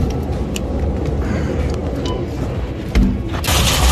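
Glass-door drinks cooler being opened and shut, with a dull thump near the start and one sharp knock about three seconds in, over low store background noise. Just before the end, a much louder steady hiss abruptly takes over.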